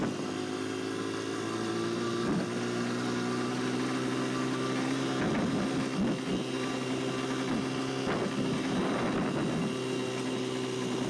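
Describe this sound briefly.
Dirt bike engine running steadily at riding speed, heard from on the bike, with scattered knocks and rattles.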